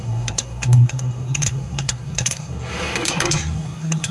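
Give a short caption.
Socket ratchet clicking in short, irregular runs as it turns down the retaining bolt of a gearbox's speed sensor.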